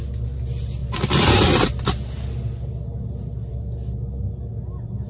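A short scraping rustle of fabric about a second in, lasting under a second, followed by a single click, over a steady low hum.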